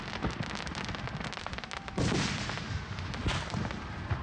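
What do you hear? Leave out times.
Aerial fireworks shells bursting, with dense crackling throughout.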